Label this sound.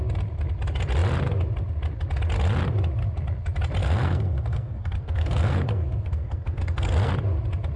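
car engine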